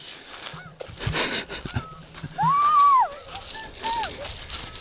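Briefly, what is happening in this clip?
Canada geese honking repeatedly in short arched calls.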